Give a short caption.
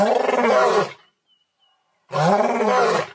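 Male lion roaring in a series of separate calls.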